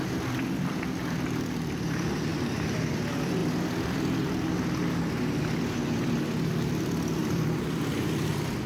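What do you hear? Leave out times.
Motorcycle engine running steadily as the bike laps the inside of a wooden wall-of-death drum, its sound pulsing slightly with each circuit.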